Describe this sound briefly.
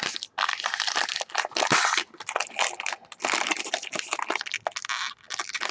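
Foil trading-card pack wrapper crinkling as hands handle it and open it, a quick, irregular run of crackles.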